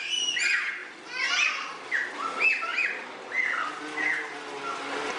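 A young child's high-pitched squeals and babbling, in a string of short rising-and-falling cries.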